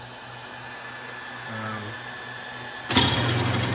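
Homemade brass-annealing machine driven by a garage door opener motor, running with a steady low hum. About three seconds in, a loud mechanical running noise starts suddenly.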